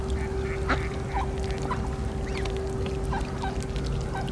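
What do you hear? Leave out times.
Short, scattered calls of mallards, a hen and her ducklings, some calls rising in pitch, over a steady low hum.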